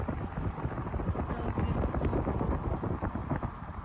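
Wind buffeting a phone's microphone held out of an open car window while driving: a loud, irregular low rumble that eases slightly near the end.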